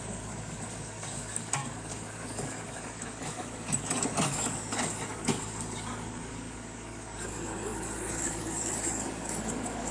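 Komatsu PC75 mini excavator's diesel engine running steadily as the boom and bucket are worked. Sharp metal clanks and knocks come once about one and a half seconds in and several times between about three and a half and five seconds in.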